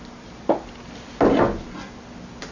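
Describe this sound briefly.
Metal can of denatured alcohol being capped and set down on the workbench.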